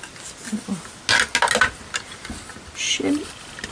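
A quick clatter of hard plastic clicks about a second in, as the die-cutting machine's clear plastic cutting plate is handled and laid over the die and felt; a shorter knock near the end.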